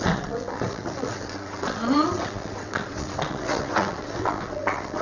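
Indistinct children's voices in a classroom, with scattered footsteps and light knocks as a pupil walks up to the blackboard.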